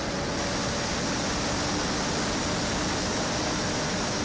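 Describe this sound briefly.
Electric motor and propeller of an E-flite Timber RC plane, recorded by a camera on board in flight: a steady whine that shifts slightly in pitch, under heavy wind rush.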